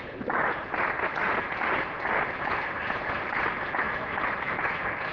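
Applause from members of parliament, many hands clapping, dying away near the end.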